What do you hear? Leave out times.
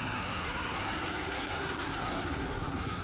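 Diesel engine of a Syfeng 25 two-wheel power tiller running steadily under load as its rotary blades churn through wet paddy mud.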